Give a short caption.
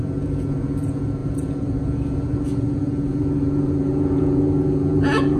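A steady motor drone with a constant pitch, slowly growing louder.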